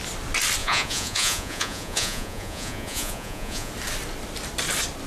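Footsteps of a person walking, shoes scuffing on sandy ground in short, uneven scrapes.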